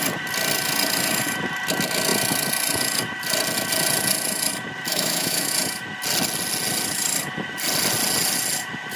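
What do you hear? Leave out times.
A lathe gouge cutting into a large wooden blank spinning on a wood lathe: a continuous scraping, rasping cut with shavings flying off, over a steady whine, broken by many brief pauses.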